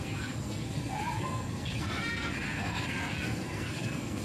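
Outdoor ambience: a steady low rumble, with a few short calls that rise and fall in pitch about one and two seconds in.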